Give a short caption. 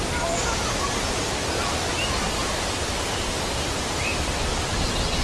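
Outdoor countryside ambience: scattered short bird calls and chirps over a steady low rumble.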